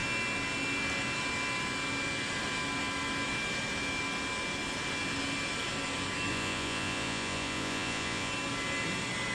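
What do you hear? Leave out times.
5-axis CNC machine spindle running steadily with a high whine as its cutter machines a high-density urethane (butterboard) mold, played back through room speakers.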